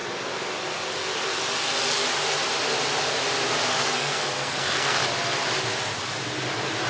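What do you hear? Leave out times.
A pack of IMCA Sport Mod dirt-track race cars with V8 engines running hard around the oval on a green-flag restart.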